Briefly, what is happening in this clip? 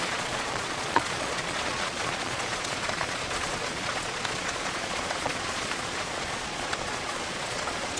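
Light rain falling steadily on a Decathlon Quechua Arpenaz Family 4 tent, heard from inside as an even patter.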